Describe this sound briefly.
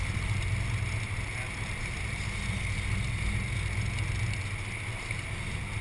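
Fishing boat's engine running with a steady low drone under an even hiss of wind and water as the boat moves along while trolling.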